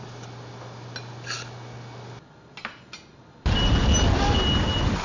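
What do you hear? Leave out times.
A steady low hum with a few light clicks and taps as raw meat is pulled apart and trimmed on a wooden chopping block.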